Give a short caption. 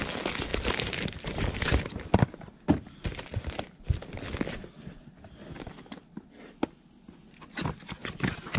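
Rustling and crinkling of fabric, a nylon bag, a cardboard box and plastic wrapping being handled and opened, in irregular bursts with sharp little clicks.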